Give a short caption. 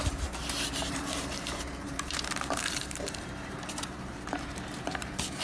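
Dry, crumbly chunks of microwaved cornstarch tipping out of a cardboard box onto a foam tray: scattered light clicks and rustling of cardboard.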